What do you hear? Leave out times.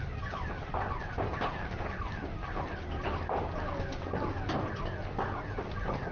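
Large building fire crackling and popping, with many sharp snaps throughout and people's voices in the background.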